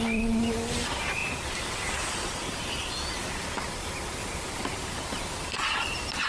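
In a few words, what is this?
hum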